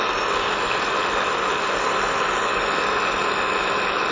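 Precision Matthews PM-727 milling machine taking a cutting pass with an end mill across 2-inch round stock: a steady whirring cut with the spindle running.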